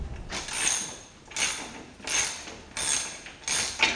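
Ratchet wrench clicking through five quick back-and-forth strokes, about one every 0.7 s, backing out the 14 mm bolt that holds the outboard's jet lower unit.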